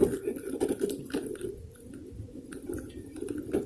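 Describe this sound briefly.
A hoverboard's wheels rolling over cracked asphalt.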